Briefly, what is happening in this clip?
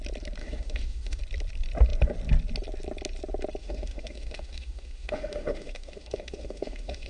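Underwater ambience picked up by a submerged camera.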